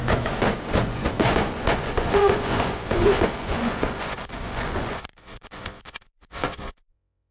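Footsteps and clothing rustle of a group of people walking off together, a run of scattered sharp clicks and scuffs. The sound thins out about five seconds in and cuts off to silence near the end.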